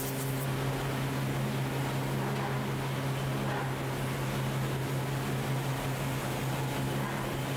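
Steady low hum of forging-shop machinery running, with no hammer blows or impacts.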